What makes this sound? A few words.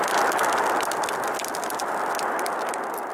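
campfire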